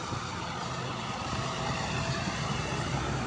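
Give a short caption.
A flatbed truck drives slowly through a parking lot.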